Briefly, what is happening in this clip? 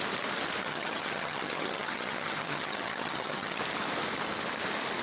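Rain falling steadily: an even hiss with faint scattered ticks of drops.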